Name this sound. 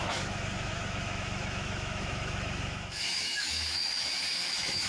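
angle grinder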